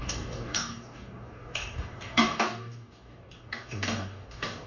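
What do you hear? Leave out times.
Metal chopsticks and spoons clinking against bowls during a meal.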